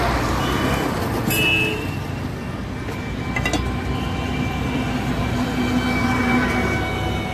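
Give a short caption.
Road traffic passing steadily, with several short vehicle horn toots at intervals.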